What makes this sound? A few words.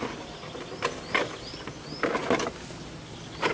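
bird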